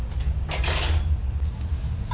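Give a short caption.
Skewered chicken wings sizzling over a charcoal grill, a steady hiss over a constant low hum.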